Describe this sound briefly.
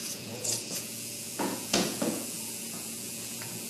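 Handling noises over a steady hiss.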